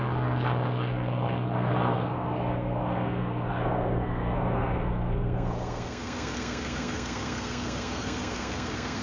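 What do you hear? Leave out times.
Packard Merlin V-1650-7 V12 of a P-51D Mustang climbing away after takeoff, heard from the ground, its engine note wavering in level.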